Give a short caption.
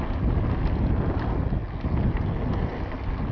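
Wind rushing over the microphone of a mountain biker's action camera while riding a dirt trail, with the rumble of knobbly tyres on dirt and frequent short rattles and knocks from the bike over bumps.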